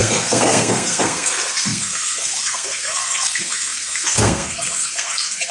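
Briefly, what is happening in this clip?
Water running steadily into a stainless steel kitchen sink.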